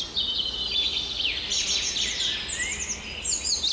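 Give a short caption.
A chorus of many songbirds singing at once, overlapping chirps and rapid trills without a break, over a faint low hum.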